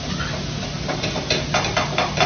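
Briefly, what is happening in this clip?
Steak cubes sizzling on a flat-top hibachi griddle over a steady low hum.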